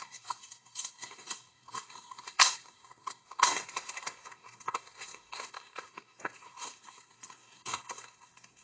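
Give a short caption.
Clear hard-plastic lure package crackling and clicking as it is handled and turned in the hands, with a few sharper snaps among the irregular clicks.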